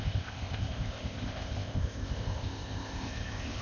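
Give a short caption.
Vehicle engines, trucks among them, working up a steep climb: a steady low rumble, with short horn toots now and then. The sound drops out or dips abruptly a few times.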